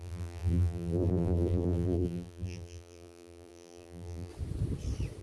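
Wind rumbling on the microphone in a gust about half a second in, then a quieter outdoor background with a few faint bird chirps.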